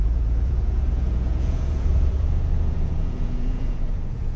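Truck engine and road noise heard from inside the cab of a moving truck: a loud, steady low rumble.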